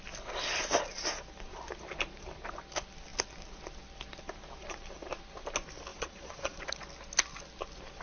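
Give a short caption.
Close-miked eating of seasoned fried chicken: bites and crunches into the coated meat, chewing, and small wet mouth clicks throughout, with a few louder crunches along the way.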